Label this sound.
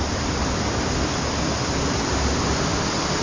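stream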